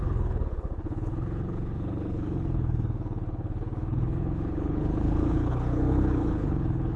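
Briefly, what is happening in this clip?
Royal Enfield Classic 500's fuel-injected single-cylinder engine idling with an even, steady beat.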